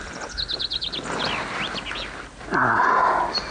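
A small wild bird chirping: a quick run of high chirps about half a second in, followed by a few short sliding notes. A brief noisy rustle comes just before speech near the end.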